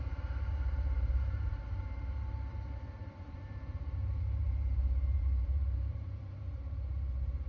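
Dark ambient background drone: a deep rumble that swells and fades every few seconds, with faint high tones held over it.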